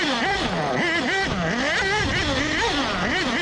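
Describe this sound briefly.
1/8-scale nitro buggy's Bullitt B-223 engine, heard close up from the onboard camera, revving up and down through the corners.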